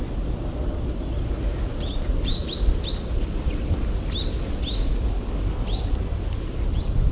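A bird calling with a run of short, repeated chirps, about eight of them starting about one and a half seconds in, over a steady low outdoor rumble.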